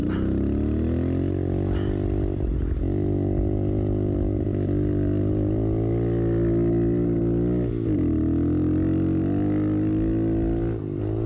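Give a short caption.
Mini dirt bike engine running under throttle, heard close up from the bike being ridden.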